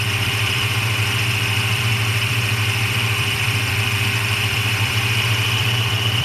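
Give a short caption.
Boxford Model A lathe running steadily under a facing cut on a stainless steel part, a low hum with a thin high whine above it.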